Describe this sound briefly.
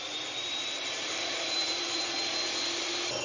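Bench-mounted power woodworking machine running and cutting wood as boards are fed across it. A high motor whine sags and recovers in pitch several times as the cuts load it.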